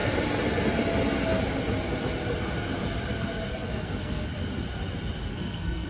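Joban Line commuter electric train rolling away along the track, its wheel and running noise slowly fading.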